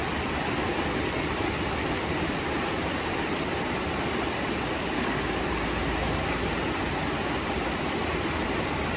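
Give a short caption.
Creek water rushing in a steady, even wash.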